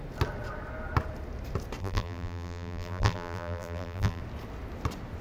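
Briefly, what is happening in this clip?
A basketball bouncing on a concrete court as it is dribbled.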